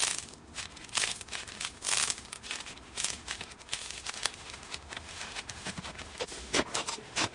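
Slime being squeezed and stretched by hand, giving irregular crackling and crinkling pops, softer near the end.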